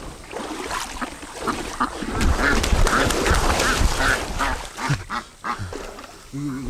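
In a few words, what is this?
duck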